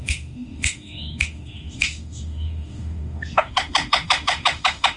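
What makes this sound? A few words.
parakeet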